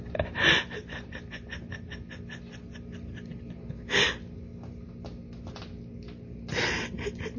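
A cat licking and chewing at catnip: a run of small wet clicks, about four or five a second, broken by three breathy huffs about half a second in, midway and near the end.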